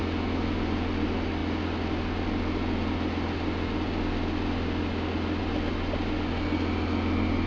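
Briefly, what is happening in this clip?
Hyundai Sonata's 2.7-litre V6 idling steadily with a low hum, the A/C switched on while the system is charged with refrigerant from a can.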